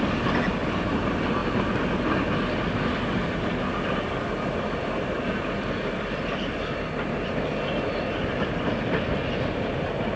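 Three diesel locomotives, a 48 class and an 82 class among them, running light engine past: a steady mix of engine and wheel-on-rail noise that eases slightly in the second half.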